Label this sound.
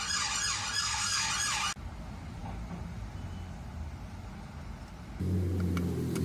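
warbling tone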